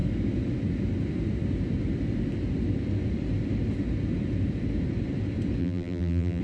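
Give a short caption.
Steady cabin noise inside an Airbus A320-family jet airliner in flight: the engines and rushing air make a constant low rumble that does not change, with faint steady hum tones above it.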